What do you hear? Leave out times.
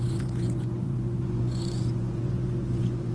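Cat purring steadily, with faint clicks and smacks now and then as it suckles the fur of a sheepskin rug.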